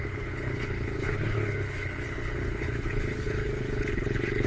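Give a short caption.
Stomp pit bike's 125cc Lifan single-cylinder four-stroke engine under load, rising in pitch as it pulls through the gears.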